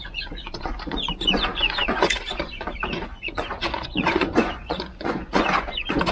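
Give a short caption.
A flock of young Rhode Island Red chickens clucking and peeping softly while feeding, with many quick taps of their beaks pecking at a plastic bottle feeder and the gravelly ground.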